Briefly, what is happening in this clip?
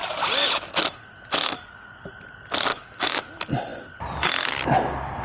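Cordless power driver driving a fastener into a dead birch tree.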